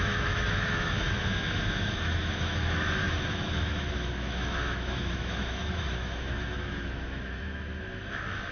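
Yamaha MT-15's single-cylinder engine running while under way, growing gradually quieter toward the end.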